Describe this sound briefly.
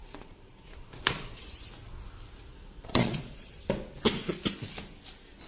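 Cardboard box being opened by hand: scissors and fingers work at the taped flaps, and stiff cardboard crackles and snaps as the flaps are pulled back, in a series of sharp irregular rustles and clicks.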